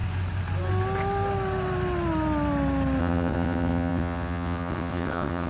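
A woman's voice holding one long note for about three seconds, sliding slowly down in pitch like a drawn-out "ooh".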